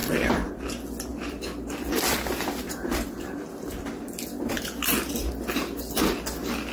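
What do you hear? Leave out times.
Person biting into and chewing Lay's potato chips: a run of crisp, irregular crunches.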